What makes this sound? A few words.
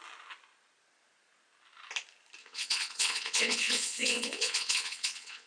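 object handling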